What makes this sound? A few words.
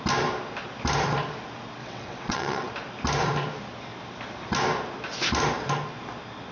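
stationary engine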